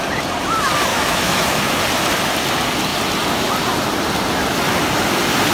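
Ocean surf breaking and washing up the beach: a steady hiss of waves that swells from about a second in.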